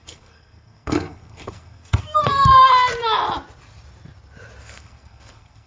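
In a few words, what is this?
basketball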